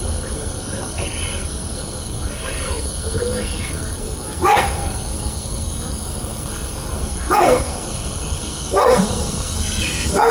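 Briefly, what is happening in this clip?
A cat meowing in short calls.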